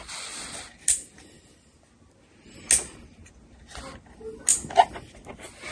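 A small rocker ON/OFF switch on a battery-powered bench power supply clicked four times, with soft handling rustle of the plastic housing in between.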